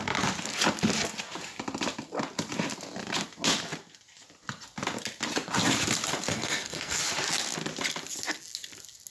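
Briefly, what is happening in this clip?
Packing tape and plastic wrap being torn and peeled off a cardboard box, crinkling and crackling irregularly with sharp rips and short pauses, and a few louder snaps.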